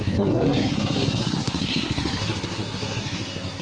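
A motor vehicle with a rapidly pulsing engine, like a motorcycle or scooter, passing close by. It is loudest about half a second in and fades gradually after that.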